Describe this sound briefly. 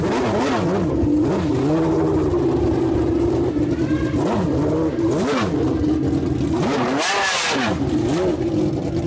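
McLaren Honda Formula One car's engine running loud at low speed, its pitch wavering up and down with throttle blips.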